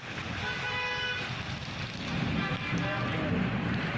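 Heavy storm rain hissing steadily, with a vehicle horn sounding once for just under a second about a second in.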